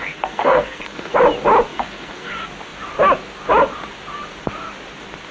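A dog barking faintly in short, separate barks, some in quick pairs, with a single sharp click a little before the end.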